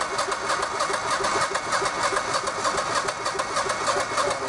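Electric starter cranking the Generac GP15000E's V-twin engine in a steady, even rhythm without it catching. The engine has just been converted to propane and its fuel mixture is still being tuned at the load block.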